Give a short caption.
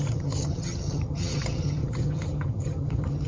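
Newborn French bulldog puppies suckling at their mother's teats: scattered small wet smacking clicks and snuffles, over a steady low hum.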